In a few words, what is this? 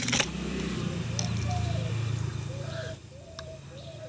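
spoon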